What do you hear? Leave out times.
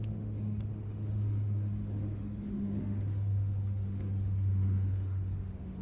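A steady low mechanical hum, like an engine or motor running, that swells a little at times. Over it come faint quick clicks of a cat licking lickable treat paste from a squeezed tube.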